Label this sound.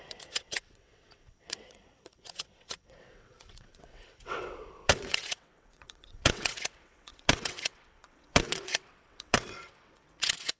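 shotgun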